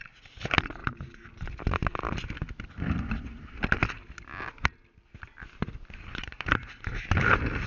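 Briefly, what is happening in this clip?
Camera handling noise: irregular scraping, rubbing and knocks close to the microphone as the camera is moved about and set low.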